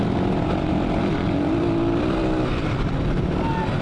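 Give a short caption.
Dirt bike engine running steadily while riding along a rough dirt road, under a loud low rumble of wind and road noise, with the engine note rising and falling slightly as the throttle changes.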